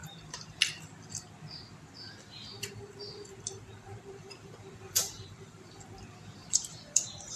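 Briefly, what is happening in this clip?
Close-up eating sounds: chewing with irregular, sharp lip smacks and mouth clicks.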